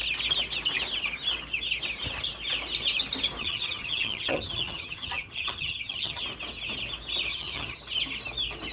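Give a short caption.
A crowd of young chicks peeping continuously, with many short, high, overlapping calls.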